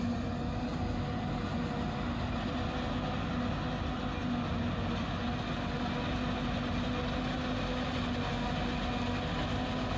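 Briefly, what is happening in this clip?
New Holland 2100 self-propelled forage harvester running steadily under load while chopping corn, a constant mechanical hum with a steady drone-like tone over a low rumble.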